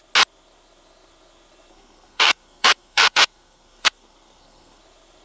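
Seven short, sharp bursts of hiss, like static breaking in on an aircraft intercom, over a faint steady background: two near the start and a cluster of five from about two and a half to four seconds in.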